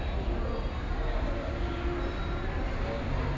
小港區港興里, Kaoshiung City - In the temple plaza
In the temple plaza